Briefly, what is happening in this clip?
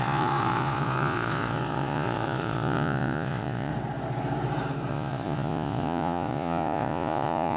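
Metra commuter train passing close by.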